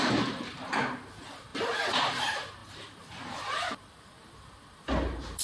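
A hard-shell wheeled suitcase being handled on a wooden floor: a series of knocks, scrapes and rattles as it is lifted and moved, then a low thud and a sharp click near the end.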